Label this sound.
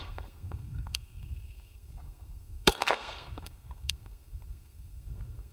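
pistol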